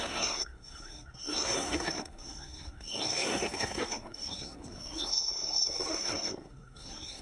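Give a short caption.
Electric scale RC rock crawler's motor and drivetrain whining in about five bursts as the throttle is worked, the pitch rising and falling with each push, over a steady high whine.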